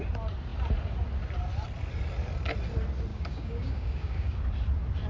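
A steady low rumble with scattered light clicks and knocks as a purple plastic fibre microduct and its fitting are handled, and faint murmured voices.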